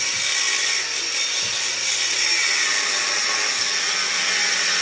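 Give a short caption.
Angle grinder with a cut-off disc cutting stainless-steel exhaust pipe: a loud, steady high-pitched whine and grinding.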